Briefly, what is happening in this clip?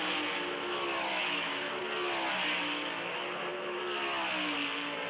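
A pack of 358 sprint cars racing, their 358 cubic-inch V8 engines loud and overlapping, each one rising and falling in pitch again and again as the cars come past.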